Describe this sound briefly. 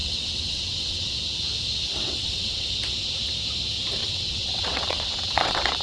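Cicadas buzzing in a steady, continuous high-pitched chorus that grows slightly louder.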